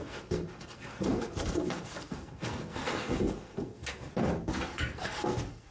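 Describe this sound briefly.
A large cardboard box and its cardboard packing sheet being handled: irregular rustling, scraping and knocks.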